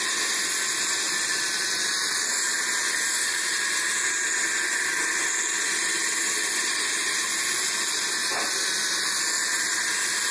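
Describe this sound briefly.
Battery-powered toy train running on plastic track.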